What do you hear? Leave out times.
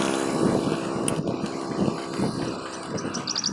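Motorcycle engine running at a steady cruising pitch while riding.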